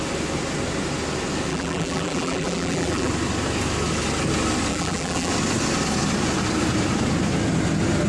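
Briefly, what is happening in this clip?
Steady running noise of a double-decker bus heard from inside the passenger cabin.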